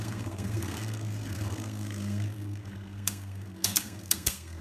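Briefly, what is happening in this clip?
Two Beyblade Burst spinning tops, Vise Leopard and a gold acrylic Cho-Z Achilles, whirring in a clear plastic stadium, with many sharp clacks as they collide.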